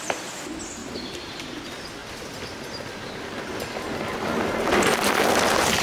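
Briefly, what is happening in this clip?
Electric mountain bike riding down a leaf-littered dirt forest track.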